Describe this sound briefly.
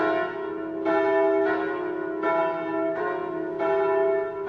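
Church bells ringing for a funeral.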